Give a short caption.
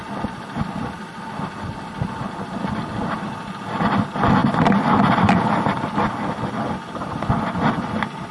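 Small motorcycle engine idling at a standstill.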